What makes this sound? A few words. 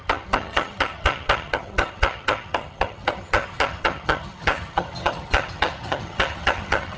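mallet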